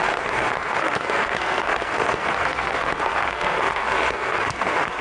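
Arena audience applauding steadily: many hands clapping at once.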